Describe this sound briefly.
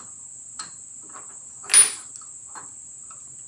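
Scattered metal clicks, taps and clinks as a small steel shaft and clamp are handled and aligned on a milling machine table, with two sharp knocks louder than the rest. A faint steady high whine runs underneath.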